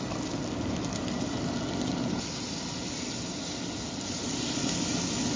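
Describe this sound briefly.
Hanwoo beef ribeye sizzling steadily on a hot grill plate over charcoal.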